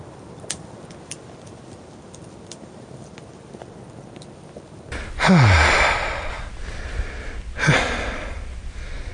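A man lets out a long, loud, contented sigh with his voice falling in pitch about halfway through, then a second, shorter sigh about two seconds later. Before that there are only a few faint clicks.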